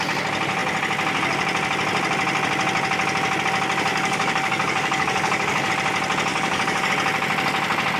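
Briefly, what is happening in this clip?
A boat's engine running steadily underway.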